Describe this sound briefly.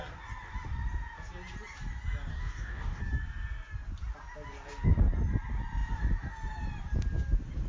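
Many gamecocks crowing, their crows overlapping one another.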